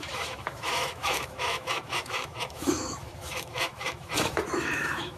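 Rubber air intake duct being twisted and worked off a throttle body by hand: irregular rubbing and scraping with a few sharp knocks.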